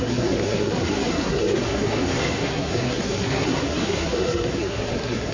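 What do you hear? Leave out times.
A freight train rolling past at close range: a steady, loud rumble of steel wheels on rail, with some clickety-clack.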